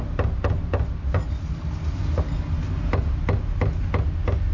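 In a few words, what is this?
cleaver chopping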